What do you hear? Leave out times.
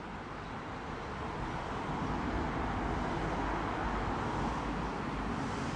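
Vehicle passing by.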